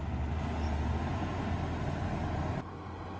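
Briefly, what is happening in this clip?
Heavy diesel earthmoving machinery, bulldozers and dump trucks, running with a steady low engine drone.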